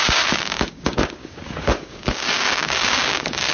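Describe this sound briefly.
Multi-shot consumer firework batteries firing.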